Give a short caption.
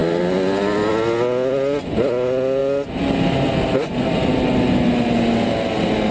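Go-kart engine running under load as the kart is driven. Its pitch climbs again and again, and each climb breaks off in a sudden drop before the next one.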